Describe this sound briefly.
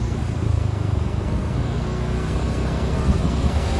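Small motorcycle's engine running steadily as the bike rides along, heard from on the bike with a dense low rumble.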